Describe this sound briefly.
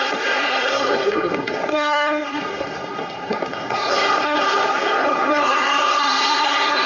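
Several diesel locomotive air horns sounding long S35 (Semboyan 35) horn blasts together, forming a dense, steady chord of overlapping tones.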